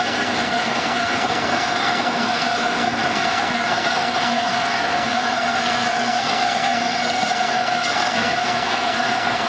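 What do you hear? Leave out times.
Railroad tank cars of a freight train rolling past at steady speed: a continuous noise of steel wheels on rail with a steady ringing tone held over it.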